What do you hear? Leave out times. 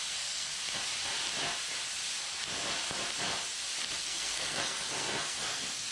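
Oxy-fuel cutting torch hissing steadily as it cuts through the steel edge of a loader bucket, with crackling pops from the molten metal and sparks.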